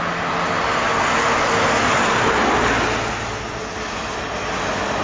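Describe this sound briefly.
Road traffic passing close by: buses, a truck, cars and motorcycles going by one after another, their engines and tyres swelling and fading.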